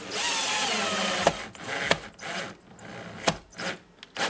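DeWalt 14.4-volt cordless drill driving a screw into a wooden window frame: the motor whines for about a second, its pitch sagging slightly as the screw bites in, then stops with a sharp click. Several short clicks and knocks follow.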